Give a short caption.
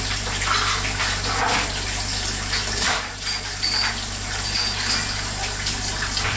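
Restaurant kitchen noise.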